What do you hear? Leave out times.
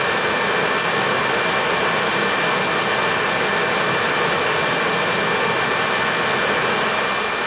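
Heating burner running.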